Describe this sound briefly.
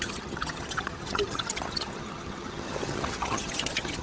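Steady rush of a flowing river over shallow riffles.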